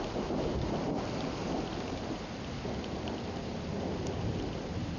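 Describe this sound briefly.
Thunder rolling and rumbling.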